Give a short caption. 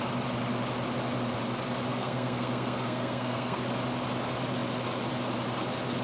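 Deutz-Fahr M35.70 combine harvester running steadily at work in standing wheat: an even drone of engine and threshing machinery with a steady low hum underneath.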